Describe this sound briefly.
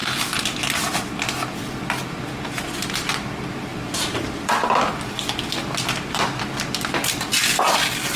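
A box of gelatin dessert mix and its inner paper powder packet being opened by hand.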